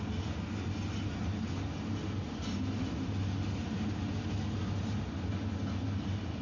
Pl. de la Gare, Saint-Avre, France - Cars and trains
Minidisc recording from 1999.
Tech Note : Sony ECM-MS907 -> Minidisc recording.
France métropolitaine, France, 18 July 1999, ~10:00